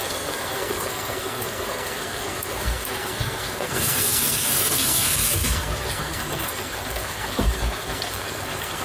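Diced potatoes frying in plenty of olive oil in a pan, a steady sizzle that swells into a louder hiss for nearly two seconds midway, with a few soft knocks.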